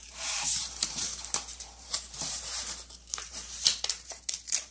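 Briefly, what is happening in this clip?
Sheet of cardstock being peeled off a sticky cutting mat and worked loose with a spatula: irregular crinkling and tearing as the paper pulls away from the adhesive, with many small sharp clicks.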